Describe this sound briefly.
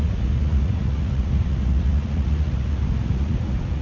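A steady low rumble of wind on the microphone.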